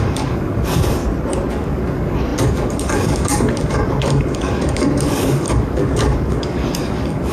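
Irregular light clicks and ticks of a Katana lock decoder being worked in a clamped lock cylinder, with a few short scrapes of the tool being handled.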